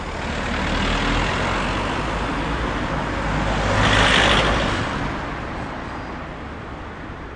Lancaster Gate, Londres, Royaume-Uni - Craven Terrace
Ambiance in the morning, Craven Terrace, Zoom H6